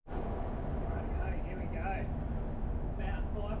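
Steady rumble of a large 61-seat passenger bus's engine and road noise, heard from the driver's seat while driving. It starts abruptly just after a brief silence.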